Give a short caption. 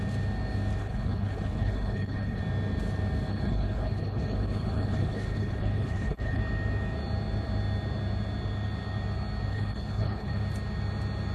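Steady, loud drone of a helicopter in flight heard from inside the cabin: a low hum with several thin whining tones held steady above it.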